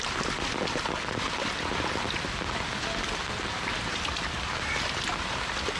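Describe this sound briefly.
Heavy rain falling steadily on floodwater and on an umbrella held overhead: a dense, even hiss of drops with many small ticks.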